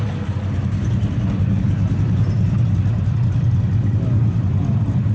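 1970 Dodge Charger's 392 HEMI V8 running at low revs as the car pulls away slowly. The exhaust note is a steady, low, throbbing rumble with no big revs.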